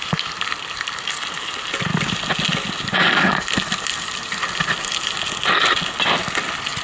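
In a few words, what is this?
bicycle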